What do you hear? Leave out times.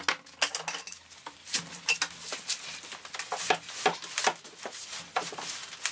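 Irregular knocks, bumps and scrapes of heavy items being shifted in an SUV's cargo area and a wooden board being lifted and set on a workbench, with a heavy cardboard-boxed bandsaw dragged to the rear of the hatch.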